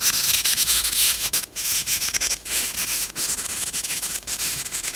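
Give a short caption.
Hand sanding of an old wooden knife handle with a 120-grit sanding disc.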